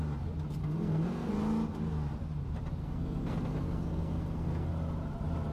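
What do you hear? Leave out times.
LS V8 engine of an E36 BMW drift car revving up and falling back again and again through a drift run, with tyres skidding.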